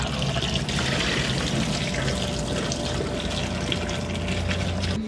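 Kitchen tap running into a stainless steel bowl while whole fish are rinsed by hand in a steel sink: a steady splashing stream of water. It cuts off suddenly near the end.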